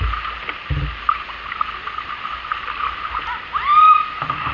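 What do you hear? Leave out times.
Kayak paddling on a shallow creek: a few soft knocks of the paddle against the plastic hull and light water sounds.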